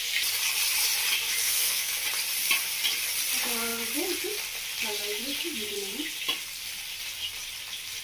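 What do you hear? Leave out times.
Pieces of raw green plantain, still wet from soaking, dropped into hot oil in a hammered brass kadai.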